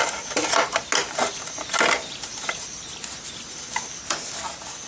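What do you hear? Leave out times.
Irregular metallic clinks and knocks from a Honda CB750's roller drive chain and rear sprocket being handled and wiped down with a rag.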